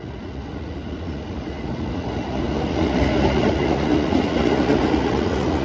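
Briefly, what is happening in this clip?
KAI Commuter 205-series electric commuter train running along the track, wheels rumbling over the rails with brief high squeals.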